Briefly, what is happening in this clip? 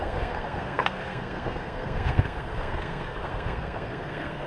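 Shallow creek water running steadily over rocks, with a few scattered clicks and low thumps.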